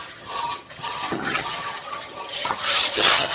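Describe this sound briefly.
Cement plaster being worked onto a wall by hand: a plastering tool makes repeated scraping, rubbing strokes on the wet render.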